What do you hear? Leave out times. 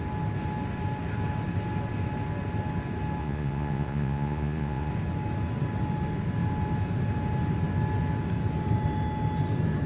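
Boeing 787 cabin noise on descent.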